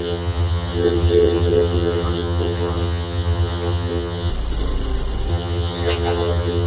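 Steady electrical mains hum with a faint high-pitched whine, and a single sharp click near the end.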